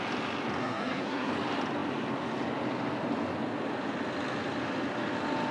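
Steady rumble and hiss of a freight train rolling past on the rails, with a faint high steady tone coming in near the end.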